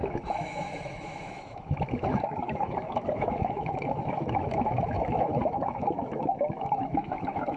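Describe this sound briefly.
Scuba breathing underwater, picked up through a submerged camera: a steady bubbling rush of regulator exhaust bubbles.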